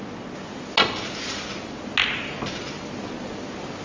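Snooker cue tip striking the cue ball with a sharp click about a second in, then a second sharp click just over a second later as the cue ball strikes an object ball on a safety shot, followed by a faint knock.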